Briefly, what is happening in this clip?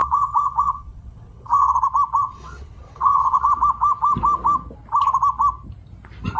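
Zebra dove cooing: repeated short bursts of fast, staccato trilled coos.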